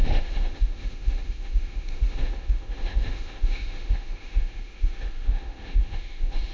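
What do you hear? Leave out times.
Skis sliding and turning on snow.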